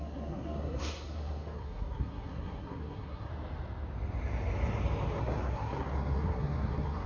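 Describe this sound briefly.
Diesel semi-trucks passing on a highway.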